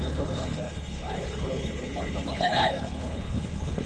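People's voices talking in the background over a steady low engine hum, with one louder call about three seconds in.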